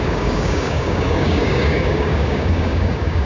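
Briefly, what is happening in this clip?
Passenger train moving through a station, its wheels and cars rumbling steadily.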